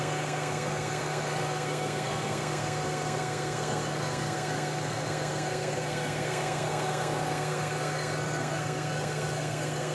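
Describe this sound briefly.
GE H80 turboprop engine of a DHC-3 Otter floatplane running at low power while taxiing on the water, heard inside the cockpit.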